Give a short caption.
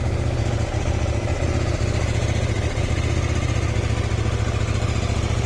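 CFMOTO 800NK's 799cc parallel-twin engine running steadily at low revs while the bike is ridden slowly.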